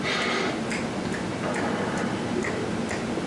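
A person snapping or clicking his fingers: a brief rustle near the start, then a run of about seven faint, evenly spaced clicks, roughly two a second, the last one sharpest.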